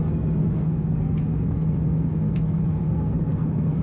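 Airbus A310-300 cabin noise on final approach, heard from a window seat over the wing: a steady engine drone with a constant low hum over rushing air. Faint sharp ticks come about every second and a quarter.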